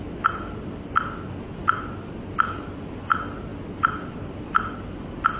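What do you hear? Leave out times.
Steady ticking pulse of short, sharp clicks, about 80 a minute, like a metronome beat.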